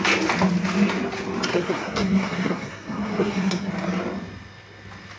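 Metal spoon scraping and clinking against the sides and bottom of a steel pot while stirring simmering milk for kheer. The scrapes come irregularly and fade out about four seconds in.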